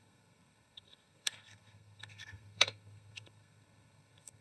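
A few light clicks and taps of plastic utensils against a plastic bowl as blue glitter is added to slime. The loudest come about one and a half and nearly three seconds in. A faint low steady hum runs underneath.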